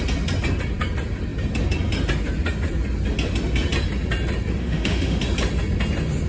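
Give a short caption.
A freight train of empty covered grain hopper cars rolling past: a steady rumble of steel wheels on rail with a regular clicking as the wheels cross the rail joints.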